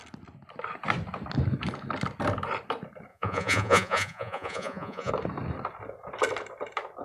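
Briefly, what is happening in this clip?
Electrical wires being pushed and folded into a blue plastic wall box behind a dimmer switch: irregular rustling, scraping and clicking as the insulated wires and the switch body rub and knock against the box, pausing briefly a few times.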